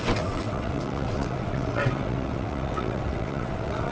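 City bus heard from inside, near the rear doors: a sharp hiss and thump right at the start as the doors close, then the engine's low rumble as the bus pulls away from the stop, with a smaller knock about two seconds in.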